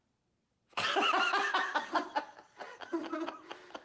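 Hearty human laughter in quick, choppy bursts, starting suddenly about a second in after a moment of dead silence.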